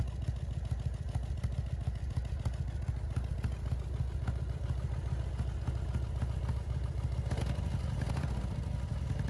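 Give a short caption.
1997 Harley-Davidson Dyna Super Glide's Evolution V-twin running through its chrome exhaust.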